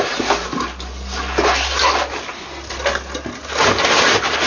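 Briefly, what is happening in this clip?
Handling and unpacking of stainless-steel grill skewers: irregular rustling and rubbing of packaging with light knocks.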